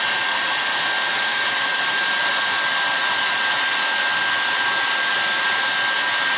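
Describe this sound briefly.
Heat gun blowing steadily with a high whine, heating an aluminium chainsaw crankcase so the bearing bore expands for a tight bearing, with beeps from an infrared temperature gun taking readings.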